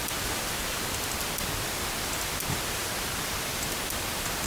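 Steady recording hiss with a few faint, sharp clicks from computer keyboard and mouse use.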